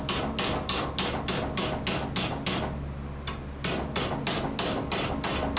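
Hand hammer striking sheet steel clamped over a 2x4 on a workbench, folding a 90-degree flange. Quick, steady blows, about three to four a second.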